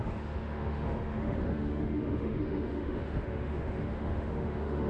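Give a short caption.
Small boat's outboard motor running steadily under way, with water rushing along the hull and wind on the microphone.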